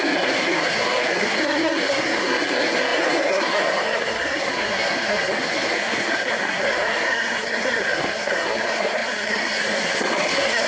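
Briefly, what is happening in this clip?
A car being driven, heard from inside the cabin: steady engine and tyre noise, with the engine note stepping up and down as the throttle changes.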